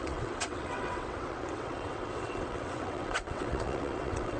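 Two sharp clicks about three seconds apart, the second louder, as plastic and metal laptop parts are handled and fitted during reassembly, over a steady background rumble and hiss.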